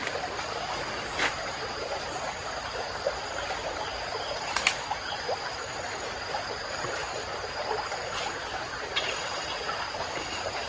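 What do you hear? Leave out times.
Shallow stream flowing steadily over gravel, with insects droning on two steady high pitches throughout. Scattered sharp clicks and snaps.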